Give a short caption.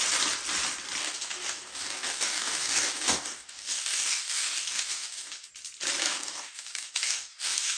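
Plastic packaging crinkling and rustling as a set of makeup brushes is unwrapped and handled, with small clicks in between and a few short pauses.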